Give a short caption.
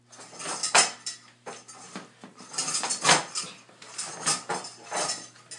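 Two metal saucepans clanking and scraping on a hardwood floor as a toddler, standing with a foot in each, steps them along: an irregular clatter of knocks with short pauses between.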